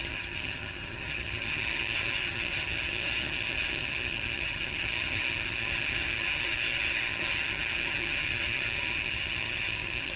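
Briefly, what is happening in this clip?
Wind rushing over the camera microphone, with a low buffeting rumble, and the steady hiss of skis sliding over groomed snow during a downhill run.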